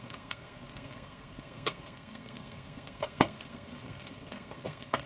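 Small wood fire crackling, with irregular sharp pops and snaps of twigs as they are fed into the flames; the loudest snaps come about one and a half and three seconds in.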